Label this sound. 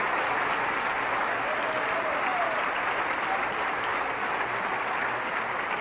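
crowd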